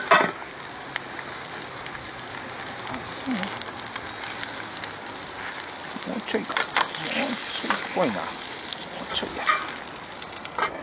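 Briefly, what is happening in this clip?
Eggs sizzling as they fry in an aluminium pan over charcoal, a steady high hiss.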